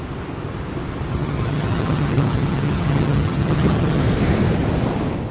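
Ocean surf: a steady rush of breaking waves that swells slowly and fades out near the end.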